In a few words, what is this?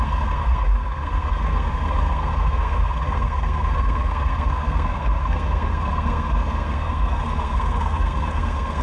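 motorcycle engine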